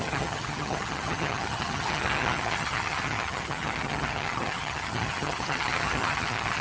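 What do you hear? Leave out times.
Sea waves washing in and breaking over rocks at the shoreline in a steady surging rush, with wind gusting on the microphone.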